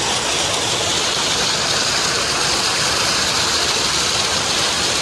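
Water pouring from inlets into concrete trout-farm raceways: a steady, even rushing noise that stops abruptly just after the end.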